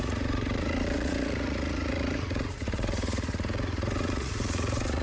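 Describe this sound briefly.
Honda CRF300 Rally's single-cylinder four-stroke engine running as the bike is ridden slowly off-road, its pitch rising and falling with the throttle. A few brief knocks come through as it goes over rough ground.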